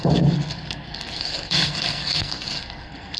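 Plastic shrink-wrap being torn and pulled off a CD album package, crinkling in several short bursts with a couple of sharp clicks.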